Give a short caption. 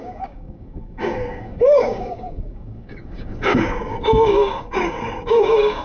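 A man breathing hard.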